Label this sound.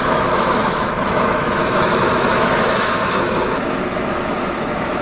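gas torch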